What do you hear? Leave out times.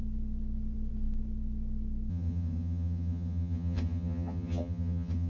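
Steady low electrical hum.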